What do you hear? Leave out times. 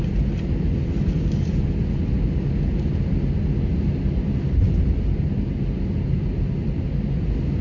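Jet airliner's engines at takeoff power heard inside the cabin during the takeoff roll: a steady low rumble of engine and runway noise.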